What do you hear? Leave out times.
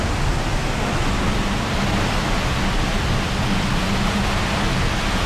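Seljalandsfoss waterfall plunging into its pool at close range: a loud, steady rush and rumble of falling water, with wind and spray buffeting the microphone.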